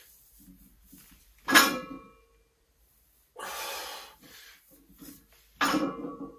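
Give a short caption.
Heavy breathing during deadlift reps with a 140 kg barbell.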